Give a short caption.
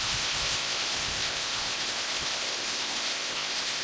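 Waterfall close by: water streaming down a rock face, a steady, even rush.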